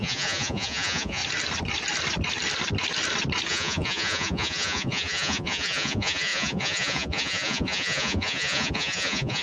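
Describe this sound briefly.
3-ply mask earloop welding machine running.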